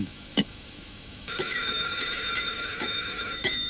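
Telephone bell ringing: one ring of about two seconds, starting about one and a half seconds in and cutting off suddenly.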